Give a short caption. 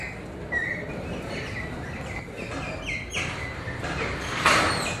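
Small birds chirping over and over in short, quick notes.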